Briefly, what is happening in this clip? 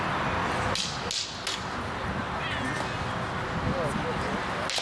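Practice longswords clashing in a sparring bout.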